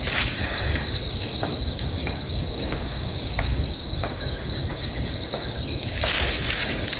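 A steady high-pitched insect chorus, with a couple of brief rustles, one about half a second in and one near the end.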